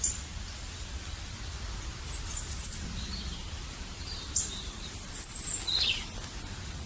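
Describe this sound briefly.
Small birds chirping: short high calls, some in quick clusters, scattered throughout over a low steady rumble.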